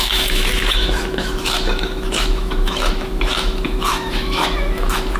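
A bite into a whole raw onion followed by crisp chewing of the mouthful, a run of many short crunches.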